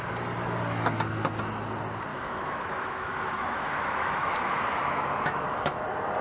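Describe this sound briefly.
Wind and road noise rushing over a handlebar-mounted action camera's microphone while cycling, swelling and fading, with traffic running on the road alongside.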